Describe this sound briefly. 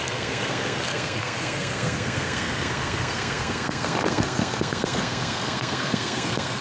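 River water rushing over rocky rapids and small cascades: a steady hiss of flowing water, with scattered short sharp clicks and knocks.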